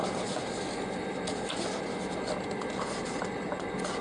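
Paper rustling as the pages of a printed radio user manual are handled and turned, with a couple of sharp crinkles about one and a half seconds in.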